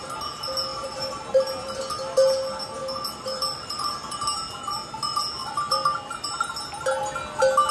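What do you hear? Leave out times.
Bells on a moving herd of goats clanking and ringing unevenly as the animals walk, with a run of overlapping clinks.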